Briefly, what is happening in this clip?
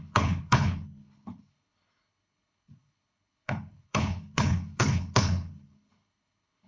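A wood chisel being struck, chopping a shallow notch out of a timber cupboard frame back to a knife-scored line.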